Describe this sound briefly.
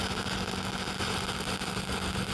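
Stick (SMAW) welding arc crackling and sizzling steadily as the electrode burns at about 92 amps, laying a vertical-up cap bead with a side-to-side weave. A faint steady hum sits underneath.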